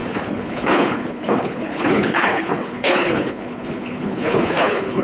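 A thin flexible filleting knife scraping along the bones of a John Dory in about five short strokes as the fillet is cut away from the frame.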